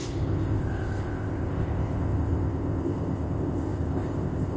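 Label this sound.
machinery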